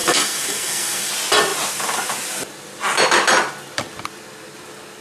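Minced pork and zucchini sizzling in a pan while a spatula scrapes and stirs it in several strokes, with the heat just switched off. A little past halfway the sizzle stops, followed by a brief clatter of utensil against the pan and a couple of single clicks.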